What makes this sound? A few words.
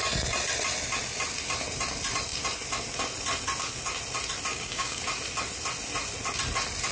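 sizzling pizza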